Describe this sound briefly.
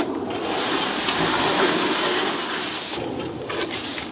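Large wooden horizontal beehive box being wrestled off a pickup tailgate: wood scraping and rubbing.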